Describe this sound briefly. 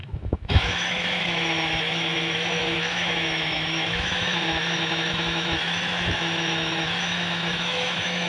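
Electric angle grinder with a sanding disc running steadily while sanding wood, its motor whine holding one pitch.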